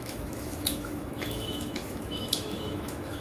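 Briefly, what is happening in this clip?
Wet eating sounds of rice and chicken curry eaten by hand: chewing and lip smacks, with squelching as fingers mix the rice and curry, heard as scattered sharp wet clicks.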